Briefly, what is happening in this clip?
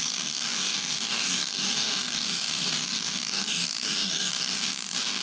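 A steady hum and a few sharp knocks.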